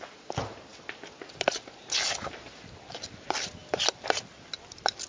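Steel spoon stirring and scraping thick batter in a large aluminium pot: irregular clinks and scrapes of metal on metal, with a longer scrape about two seconds in.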